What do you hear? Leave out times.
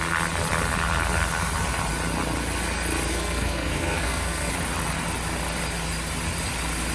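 Air ambulance helicopter hovering low and climbing away, its rotors and engines running loud and steady with a strong low rotor hum.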